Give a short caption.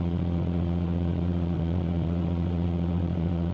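Cessna Skymaster 337's push-pull twin piston engines and propellers running steadily on final approach, heard from inside the cockpit as a loud, even drone.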